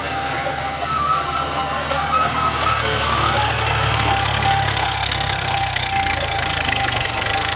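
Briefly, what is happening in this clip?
Ghazi farm tractor's diesel engine running steadily under load while it pulls a spring-tine cultivator through the soil.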